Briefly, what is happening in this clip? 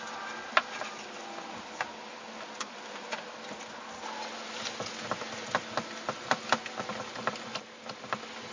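A rag rubbing and wiping the aluminium housing of a vintage belt sander, with scattered sharp clicks and knocks as the tool is handled, over a steady hum.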